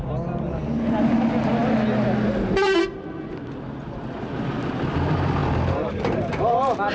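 A vehicle horn sounds one short toot about two and a half seconds in, over a steady low engine hum and the murmur of a crowd of men's voices.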